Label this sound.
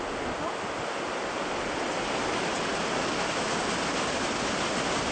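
wind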